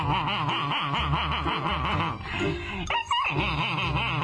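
Dog snarling with bared teeth, a continuous growl that wavers rapidly in pitch. It breaks off briefly a little after three seconds with a short sharp sound, then goes on.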